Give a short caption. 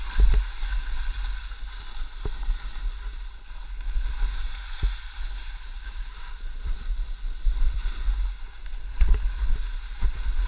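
Wind rumbling on an action camera's microphone during a fast descent of a snow slope, over a steady hiss of snow sliding underfoot. A few sharp knocks stand out.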